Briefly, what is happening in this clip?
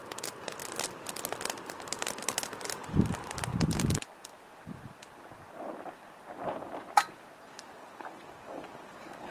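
Wood campfire crackling and popping in dense, rapid sharp snaps.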